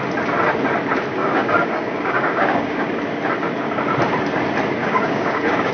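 Cabin noise inside a Mercedes-Benz OH 1526 coach on the move: a steady mix of engine and tyre noise on the road, with a running scatter of small interior rattles and clicks.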